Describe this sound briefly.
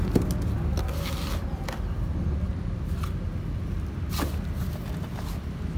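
Loose potting soil being scooped and pressed by hand and trowel into a plastic bonsai pot: irregular soft scrapes, rustles and crumbling crackles.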